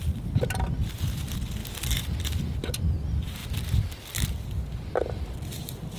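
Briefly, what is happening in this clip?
Hands rustling through low lingonberry shrubs while picking berries, with irregular light ticks, some with a brief ring, as berries drop into a small metal pot.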